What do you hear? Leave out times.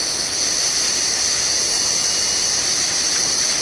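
Steady high-pitched drone of a tropical rainforest insect chorus.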